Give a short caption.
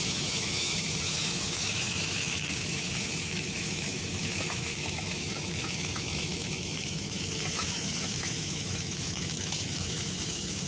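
Steak searing on a flat steel griddle: fat sizzling steadily, swelling louder at times, with a few light clicks.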